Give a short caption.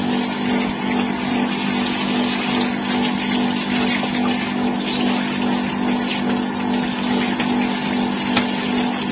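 Water from a garden hose spraying and splashing onto a motorcycle and the wet concrete floor, continuous, with small scattered spatters, over a steady low hum.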